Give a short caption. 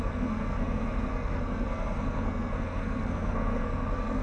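Cessna 152's four-cylinder Lycoming O-235 engine and propeller running steadily at low power, heard inside the cabin.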